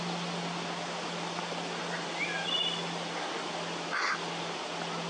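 Wood thrush giving a few soft, short notes a little past two seconds in, over a faint steady low hum. About four seconds in, a brief breathy rush of noise, the loudest sound here.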